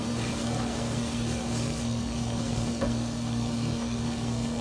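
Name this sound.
appliance hum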